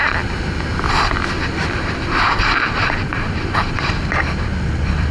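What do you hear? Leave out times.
Steady low drone of an airliner cabin in flight, with irregular rustling and scraping close to the microphone.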